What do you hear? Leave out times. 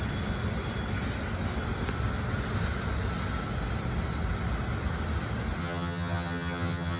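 Freight train of covered hoppers and autorack cars rolling past below, a continuous low rumble.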